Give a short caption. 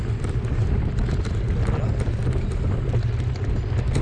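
Wind buffeting the microphone of a handlebar-mounted camera on a mountain bike ridden over a dirt and gravel trail, a steady rumble throughout. Through it the tyres crunch on the gravel and the bike rattles in many sharp clicks.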